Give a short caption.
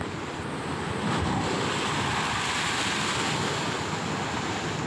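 Heavy sea surf breaking on the shore, a continuous rush of water that swells into several louder crashes.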